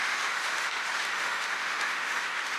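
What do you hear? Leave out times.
Audience applauding: many hands clapping together in a dense, even wash that breaks out suddenly at the close of a speech and slowly eases off.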